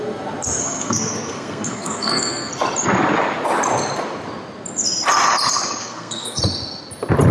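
A badminton rally on a wooden indoor court: sneakers squeak sharply again and again on the floor between sharp racket strikes on the shuttlecock, all ringing in a large hall. Near the end come several heavy thuds as a player dives and lands on the floor.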